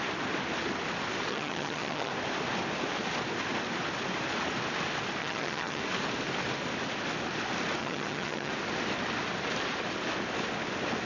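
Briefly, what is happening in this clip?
Steady churning and splashing of water surging up against the edge of the ice, an even, unbroken rushing sound.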